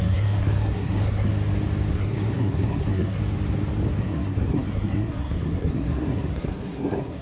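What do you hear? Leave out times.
Sea-Doo Switch's 230 hp engine and jet drive running under throttle at a steady pitch, held at a set speed by ski mode, over the rush of water in the wake and wind on the microphone.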